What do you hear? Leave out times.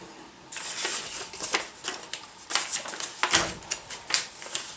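A sheet of letter-size paper being folded and tucked by hand: irregular rustling and crinkling with quick crackles as the folds are worked.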